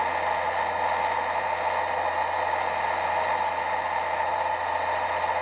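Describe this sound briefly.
Rollback tow truck's hydraulic winch system running, a loud steady whine over the truck's engine held at raised revs.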